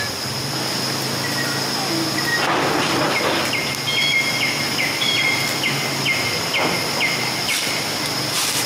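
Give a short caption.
Baby macaque monkey giving short, high squeaky cries.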